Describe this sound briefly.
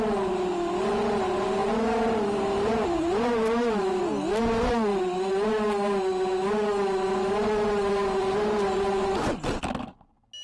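Brushless motors and propellers of an FPV racing quadcopter, heard through its onboard camera: a loud buzzing whine whose pitch wavers up and down constantly with the throttle.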